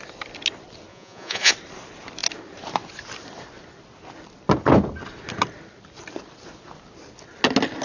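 Sparse clicks and knocks of handling noise: one sharp click about one and a half seconds in, and a short clatter of knocks near the middle.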